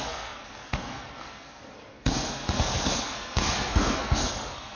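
Gloved punches landing on a heavy punching bag: about eight sharp thuds, some single and some in quick runs of two or three.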